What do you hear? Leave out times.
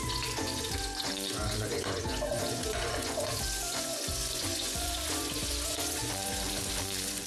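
Garlic sautéing in hot oil in a nonstick frying pan, sizzling steadily, with a spatula scraping and stirring against the pan in many short clicks.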